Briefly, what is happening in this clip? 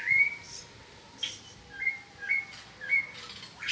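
Mockingbird singing a varied string of short phrases.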